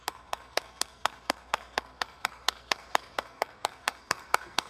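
One person clapping their hands in a steady rhythm, about four claps a second.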